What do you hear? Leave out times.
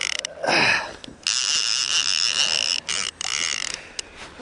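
Fishing reel's drag buzzing in spells as a hooked smoothhound pulls line off.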